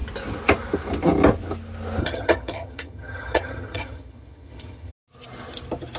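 A run of sharp clicks, the loudest about one and a half seconds in: circuit breaker switches on a camper van's 12 V electrical panel being switched off to isolate the system.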